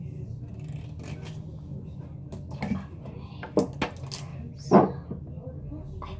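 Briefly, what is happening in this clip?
Close-up ASMR handling sounds: fingers rubbing and tapping the bristles of a hairbrush, later a stack of cards being handled.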